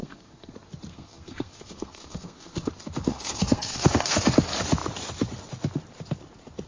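Horse hooves clip-clopping, many quick hoofbeats that grow louder to a peak about four seconds in and then fade.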